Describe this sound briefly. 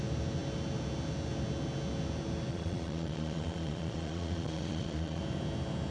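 Cabin noise of an Embraer E175 in its climb after takeoff: a steady low rush of air and engine noise from its GE CF34 turbofans, with a few steady humming tones held throughout.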